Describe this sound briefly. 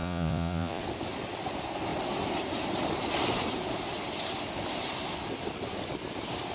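Ocean surf washing and surging against rocks, a steady rushing wash, with wind buffeting the microphone. The sound changes abruptly a few times.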